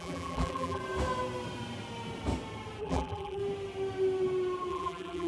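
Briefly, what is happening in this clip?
A JR Central 383-series limited express electric train braking to a stop.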